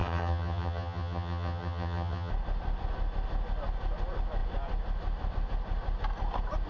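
Heavy-duty tow truck's diesel engine idling steadily close by, with an even low pulse.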